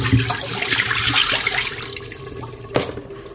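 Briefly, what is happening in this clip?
Cherries being rinsed in a plastic salad spinner.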